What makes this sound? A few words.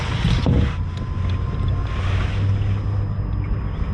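fish release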